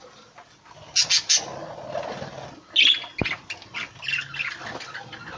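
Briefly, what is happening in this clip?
A flock of English (show) budgerigars chirping and squawking in short, scattered calls.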